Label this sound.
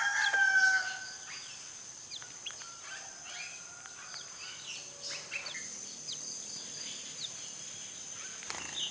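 rooster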